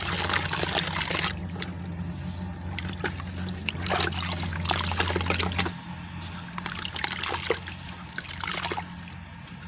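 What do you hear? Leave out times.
A crunchy, gritty cylinder being crushed and crumbled by hand into a bucket of water: irregular grainy crunching and crackling mixed with wet splashing and trickling as the pieces and grit drop in.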